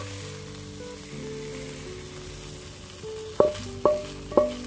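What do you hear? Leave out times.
Stir-fried garlic broccoli sizzling in a nonstick frying pan as it is tipped onto a plate.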